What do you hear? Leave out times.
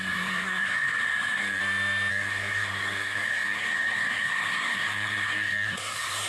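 Random orbital sander running on a wooden board: a steady motor hum with a high whine.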